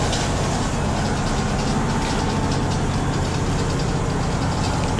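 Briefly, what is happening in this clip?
Engine and road noise heard inside the cabin of a 1971 Crown Super Coach school bus under way: a steady, loud low drone.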